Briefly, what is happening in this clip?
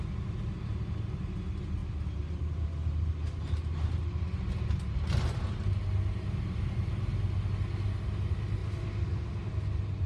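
Scania OmniDekka double-decker bus on the move, heard from the upper deck: a steady low engine and road rumble, with faint whines that rise and fall as the bus changes speed.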